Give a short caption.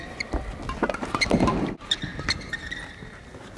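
Badminton rally: several sharp racket hits on the shuttlecock.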